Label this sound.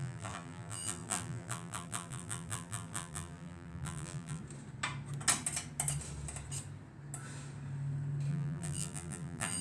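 handling clicks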